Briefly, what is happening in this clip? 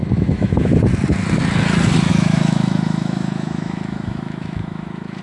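A motorcycle passes close by and rides away.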